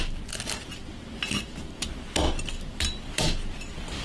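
Cleaver chopping fish roe on a thick wooden chopping block: a string of irregular knocks, roughly two a second.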